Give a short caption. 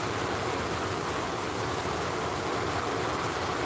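Steady rain falling, swelling and easing in waves.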